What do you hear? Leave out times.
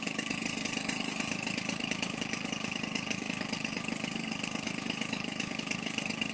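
Converted Weedeater Featherlite 25cc two-stroke trimmer engine with a gutted muffler, running steadily and smoothly on a test bench while turning a propeller.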